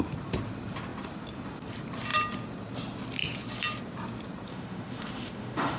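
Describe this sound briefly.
Close-up eating sounds: a person chewing and crunching a shrimp and spinach stir-fry with crispy fried pieces, with scattered light clinks of a metal fork against a ceramic bowl, over a faint low hum.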